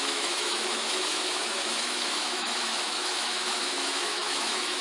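Decorative fountain with several water jets splashing down into its pool: a steady rush of falling water.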